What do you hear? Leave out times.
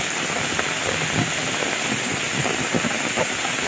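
Steady rain falling on floodwater: an even, continuous hiss with a fine patter of drops.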